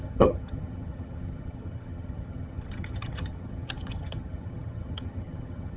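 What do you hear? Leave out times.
Scattered computer keyboard and mouse clicks as values are entered.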